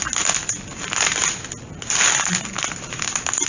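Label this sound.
plastic bag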